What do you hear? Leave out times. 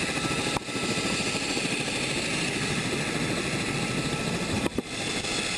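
Ka-27 Helix helicopter running on a ship's deck: steady, loud noise of its coaxial rotors and twin turboshaft engines.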